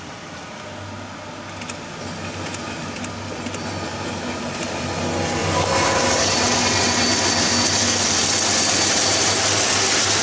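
Diesel freight locomotives approaching and passing close: a steady engine drone with wheel-on-rail noise. It sounds muffled from inside a car at first, grows louder, and turns loud and bright about six seconds in.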